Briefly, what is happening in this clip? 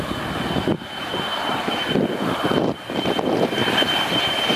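W-3A Sokol helicopter in flight.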